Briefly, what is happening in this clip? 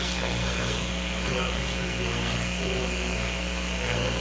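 Steady electrical mains hum on the sound feed, with faint, distant speech beneath it: an audience member asking a question away from the microphone.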